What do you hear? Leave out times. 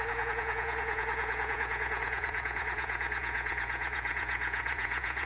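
Battery-powered hydraulic crimping tool running through a full crimp cycle on a copper ground rod compression connector: a steady motor drone with a rapid even pulse, its pitch sinking slowly as the jaws compress the connector.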